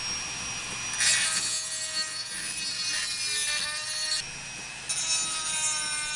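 Dremel rotary tool with a grinding stone grinding the edge of a freshly drilled hole in a chainsaw's sheet-metal muffler, to open up the exhaust. A high, steady motor whine starts suddenly, with harsh grinding noise that comes in about half a second in, eases off briefly partway through and comes back as the stone bites again.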